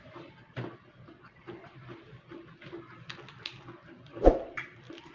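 Close-up eating sounds: chewing and lip smacks with small scattered clicks, and fingers tearing apart a fried tuna (tulingan). One sharper knock about four and a half seconds in.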